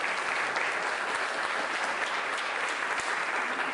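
Audience applauding: loud, dense clapping from many hands, held steady.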